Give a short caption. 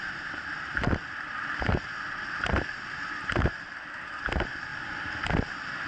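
Kick scooter rolling fast over a dirt trail: a steady rushing hiss of wind and tyres.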